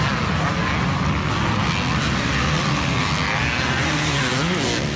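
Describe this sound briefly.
A pack of motocross dirt bikes racing at once, their engines buzzing and revving, with the pitch wavering up and down as riders work the throttle over the jumps.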